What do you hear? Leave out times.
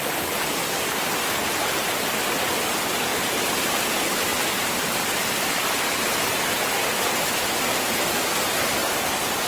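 Steady rushing of water cascading over the boulders of a rocky mountain stream below a waterfall.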